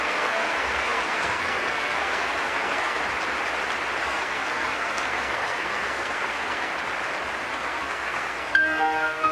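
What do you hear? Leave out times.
A large concert audience applauding.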